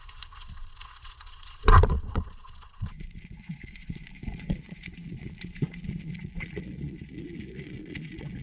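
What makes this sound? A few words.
underwater ambience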